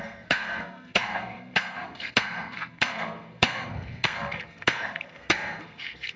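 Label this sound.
hammer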